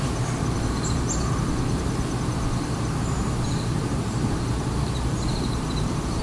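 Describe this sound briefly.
Outdoor ambience.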